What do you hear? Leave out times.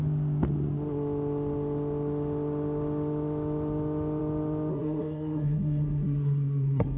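Yamaha MT-09 SP's inline three-cylinder running through an Akrapovic exhaust at steady part throttle. The pitch climbs slowly and drops suddenly several times as it is shifted up through the gears.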